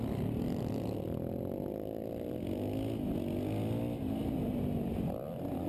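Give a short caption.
KTM 525 single-cylinder four-stroke supermoto engine at race pace, its pitch climbing through each gear and dropping at the shifts and as it slows for corners, over and over.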